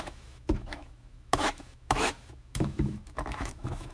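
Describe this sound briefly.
Packaging on 2017 Topps Finest trading card boxes being torn open and crinkled by hand.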